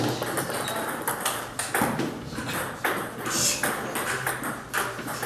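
Table tennis balls struck by bats and bouncing on the table during a serve and drive practice rally: a quick, irregular series of sharp ticks.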